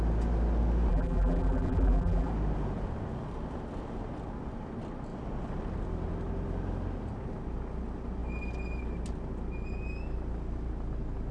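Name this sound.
car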